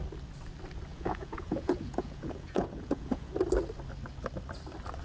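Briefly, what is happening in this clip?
Scattered clicks, knocks and plastic rattles of tackle being handled: a storage-locker lid on a boat deck and a hard plastic waterproof tackle box set down and its latches opened.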